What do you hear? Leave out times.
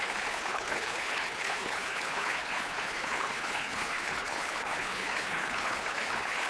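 Audience applauding steadily.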